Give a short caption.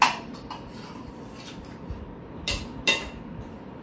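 Metal spoons clinking and scraping against stainless-steel bowls and plates during a meal.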